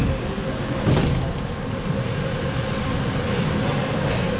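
Steady low rumble of ice-arena ambience picked up by a net-mounted action camera, with one brief knock about a second in.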